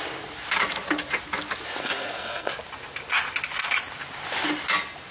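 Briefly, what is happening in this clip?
Scattered light metallic clicks and clinks of hand tools and hardware being handled.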